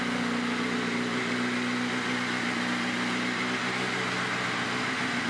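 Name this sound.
motorcycle engine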